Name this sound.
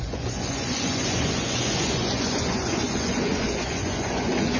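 train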